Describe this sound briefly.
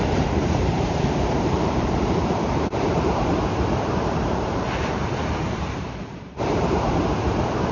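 Pacific Ocean surf breaking and washing up the beach, a steady rushing hiss with wind buffeting the microphone.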